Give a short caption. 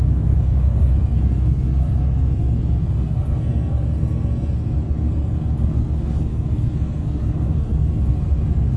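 Steady low rumble of a coach bus driving along a road, heard from inside the cabin.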